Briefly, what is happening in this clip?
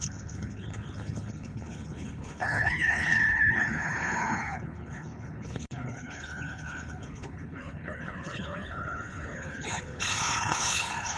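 Roosters crowing one after another, about six crows in all.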